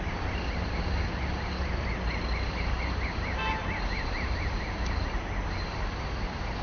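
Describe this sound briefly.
Railway station background: a steady low rumble, with a bird's rapid high chirping coming and going.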